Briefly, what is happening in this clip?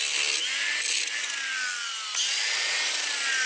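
Angle grinder grinding a groove into steel, its pitch dipping and recovering again and again as the disc bites.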